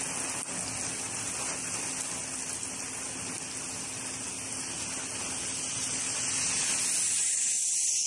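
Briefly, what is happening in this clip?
Heavy rain hissing steadily on a road, with tyres swishing over wet tarmac as cars pass.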